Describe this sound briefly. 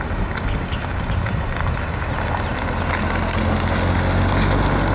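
Supercharged 6.2-litre LT4 V8 of a Corvette Z06 running at low speed as the car rolls slowly past.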